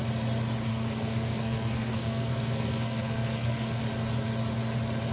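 Breaded chicken pieces deep-frying in a pan of hot oil: a steady sizzle, with tongs moving the pieces, over a steady low hum.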